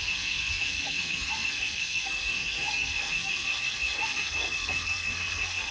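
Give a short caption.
Steady high-pitched insect drone.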